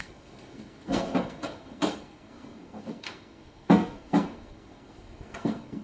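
A series of knocks and clunks as a 43-inch flat-screen TV's rear hooks bang against a steel wall-mount bracket while the set is lifted off. The TV will not seat and lock on the bracket. The loudest pair of knocks comes about four seconds in.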